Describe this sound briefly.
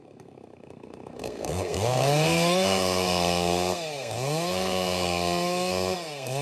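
Stihl MS 381 two-stroke chainsaw ripping angico wood into boards, running at full throttle.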